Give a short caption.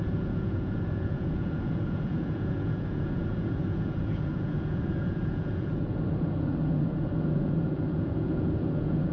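Cabin noise of a Boeing 767-400ER in its climb: the GE CF6-80C2B7F turbofans and the airflow give a loud, steady roar with a few steady hums in it.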